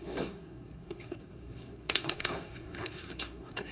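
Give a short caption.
Small plastic 3D-puzzle pieces clicking and clattering as they are handled, fitted together and picked from a pile on a wooden table.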